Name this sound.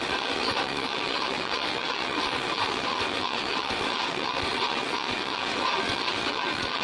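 ticking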